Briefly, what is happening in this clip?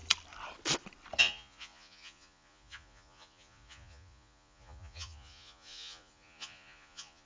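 Close-miked chewing and mouth sounds of a man eating braised beef short rib, with scattered sharp clicks and clinks of a wooden spoon and chopsticks against a stainless steel bowl.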